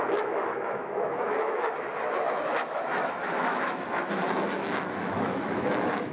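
Eurofighter Typhoon's twin EJ200 turbofan engines in afterburner: loud, steady jet noise with sharp crackles through the middle.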